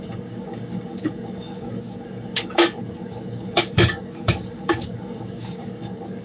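Several short, sharp clicks and knocks from handling a crock pot and its power cord as it is set up, the loudest about two and a half and three and a half seconds in, over a steady low hum.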